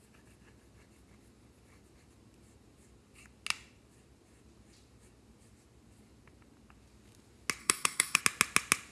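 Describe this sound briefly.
Small plastic spatula scraping pressed blush powder out of a compact, a faint dry scratching, with a couple of single clicks.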